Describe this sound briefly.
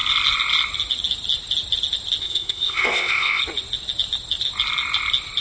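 Frog chorus at a pond.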